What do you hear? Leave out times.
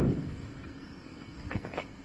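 The rear barn doors of a Renault Master panel van being slammed shut, one after the other.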